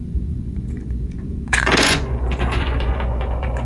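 A AA battery pried out of a TV remote's battery compartment pops free and clatters onto a wooden desk about two seconds in, rattling briefly after the drop; faint plastic clicks come before it.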